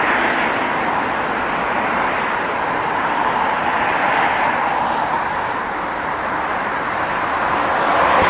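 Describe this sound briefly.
City street traffic.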